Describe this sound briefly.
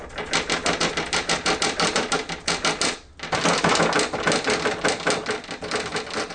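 Paintbrush tapping against a stretched canvas, stippling oil paint.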